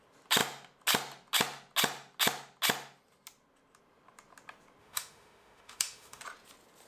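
Charging handle of an ARP9 electric gel ball blaster being worked by hand: six sharp clacks about every half second, then a few fainter clicks.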